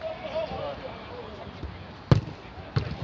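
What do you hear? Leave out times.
A football being kicked and struck during five-a-side play: about five sharp thuds.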